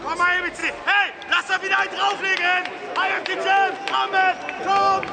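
A man shouting on a football pitch: a run of short, raised calls with brief pauses between them, urging his teammates on.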